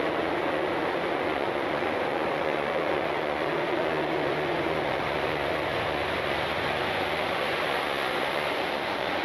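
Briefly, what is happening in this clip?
Steady interior noise of a Boeing 747-8 freighter's flight deck: a constant rush of air with a low hum underneath.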